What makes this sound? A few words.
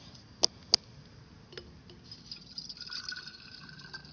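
pouring water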